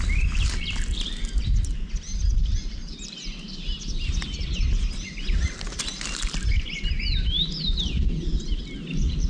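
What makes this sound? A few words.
birds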